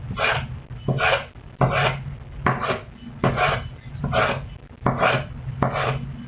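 Kitchen knife slicing a hotdog on a wooden cutting board: about nine short strokes at a steady pace, a little under a second apart, each cut ending on the board.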